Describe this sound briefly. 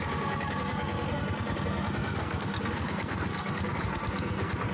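Kubota two-wheel walking tractor's engine running steadily under load as it drags cage wheels and a disc plough through wet paddy mud.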